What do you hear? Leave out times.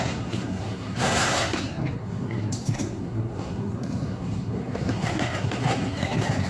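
Close-miked eating sounds, faint overall.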